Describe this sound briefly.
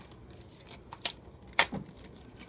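Small clear plastic bag crinkling and rustling in irregular crackles as it is handled and opened by hand.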